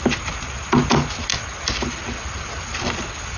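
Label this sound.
scissors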